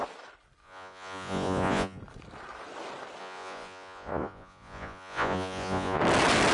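Skis scraping and carving on hard-packed man-made snow through a series of turns, each turn a surge of hissing scrape, with wind on the microphone; the loudest and longest scrape comes near the end.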